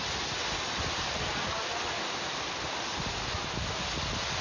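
Steady rushing hiss of a rainstorm with gusty wind, the wind rumbling irregularly on the microphone.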